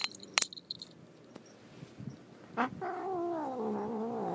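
A domestic cat giving a long, low, wavering yowl of about two seconds that starts near the three-second mark and falls slowly in pitch: an angry cat. Two sharp clicks come in the first second.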